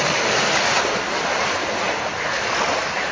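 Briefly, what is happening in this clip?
Heavy splashing and churning of river water as a hippopotamus wades through the shallows.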